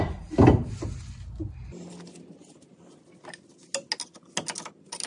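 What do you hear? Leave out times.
Irregular metallic clicks and knocks, a few of them louder, as steel carrier bearing shims are worked and tapped into place beside the differential carrier in a Dana 44 axle housing.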